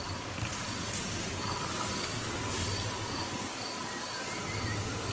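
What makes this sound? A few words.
insect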